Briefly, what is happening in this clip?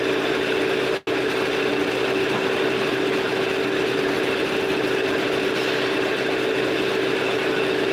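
A steady motor hum holding one constant pitch.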